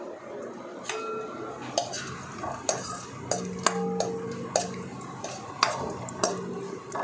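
A steel ladle stirring cashews, almonds and pistachios roasting in ghee in a non-stick kadhai: repeated knocks and scrapes of metal on the pan, starting about a second in, some ringing briefly, over a light sizzle.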